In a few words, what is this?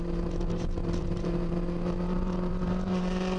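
car engine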